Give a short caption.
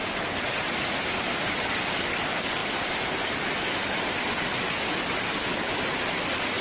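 Heavy rain falling steadily on clay roof tiles and foliage, a dense even hiss of countless drops.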